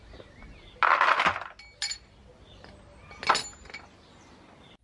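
Metal objects clinking: a short rattling clatter about a second in, then sharp metallic clinks that ring briefly, one near two seconds and a louder one a second and a half later. The sound cuts off suddenly near the end.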